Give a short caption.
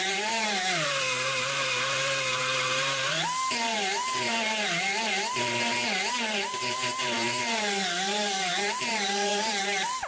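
Handheld pneumatic die grinder with a deburring bit grinding the freshly cut metal edges of a running board, taking off burrs and rounding the corners. Its whine wavers in pitch as the bit bites and eases off.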